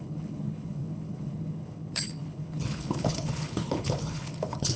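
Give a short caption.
Metal utensil clinking and scraping against a stainless steel bowl as raw chicken drumsticks are tossed with spices. Scattered single taps come first.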